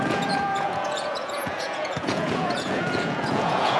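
Basketball being dribbled on a hardwood court, with short sneaker squeaks over the steady noise of an arena crowd.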